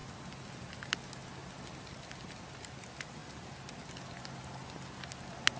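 Wood campfire burning: a steady hiss with scattered sharp crackles and pops from the burning logs, the loudest pop near the end.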